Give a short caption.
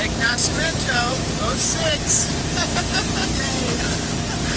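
Motorboat engine running steadily under way while towing, with men talking and laughing close by over it.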